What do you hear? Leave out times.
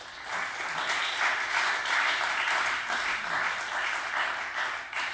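The band's last held low note fades out.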